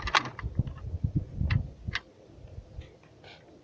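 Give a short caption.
Steel parts of a 14.5 mm anti-aircraft heavy machine gun clicking and clanking as they are handled and fitted together.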